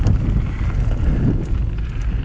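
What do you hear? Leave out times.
Mountain bike riding a dirt trail: tyres rolling and crunching over dirt and rocks, with frequent clicks and rattles from the bike over bumps, and wind buffeting the microphone.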